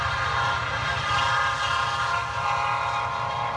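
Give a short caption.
Norfolk Southern freight train's diesel locomotive sounding its air horn on approach, a chord of several tones that drops in pitch as the locomotive comes by, over the low rumble of the diesel engines.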